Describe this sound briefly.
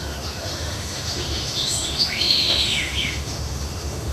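Scattered short bird chirps and calls over a steady high insect drone and a low rumble.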